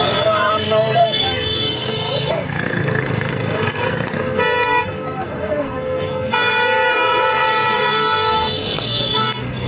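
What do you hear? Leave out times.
Vehicle horns honking in passing street traffic.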